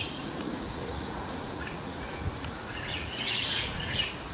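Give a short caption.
White-cheeked starling calling.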